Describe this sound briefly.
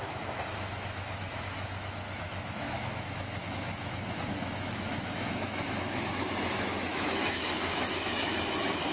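Amtrak passenger train passing at speed, its wheels clattering over the rails. The noise builds as the coaches go by.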